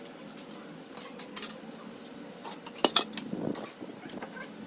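Steel mason's trowel scraping and clinking against mortar and the top of a column, with a few sharp clinks, loudest about 3 seconds in.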